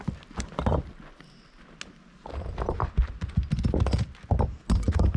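Stones knocking and clacking against one another as rocks are handled and set into a dry-stone wall: a run of sharp knocks, a quieter pause in the middle, then thicker knocking, loudest near the end.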